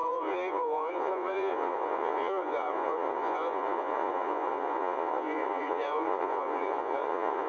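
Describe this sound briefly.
Loud, steady hiss in a police car's in-car camera recording. Muffled voices come through it now and then and cannot be made out.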